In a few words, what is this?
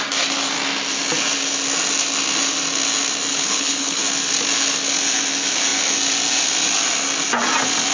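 MIG welder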